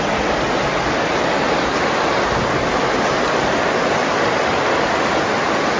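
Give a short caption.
Rushing floodwater of a swollen creek, a steady even rush.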